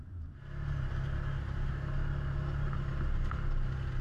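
A Can-Am Commander side-by-side's engine running steadily while driving, heard from the driver's seat in the cab. It comes in about half a second in, after a brief quieter moment.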